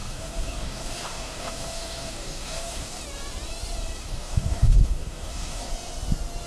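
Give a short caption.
JJRC H6C (Holy Stone F180) micro quadcopter's motors and propellers buzzing in flight: a high whine that wavers slightly in pitch as it holds a stable hover.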